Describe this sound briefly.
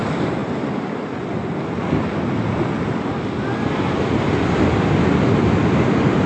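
Ocean surf breaking and washing white over rocks at the shoreline.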